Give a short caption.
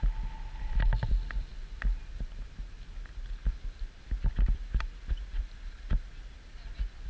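Irregular sloshes and knocks from wading in shallow water over a coral reef flat.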